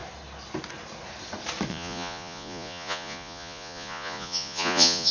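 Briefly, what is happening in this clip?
Baby monkey squealing.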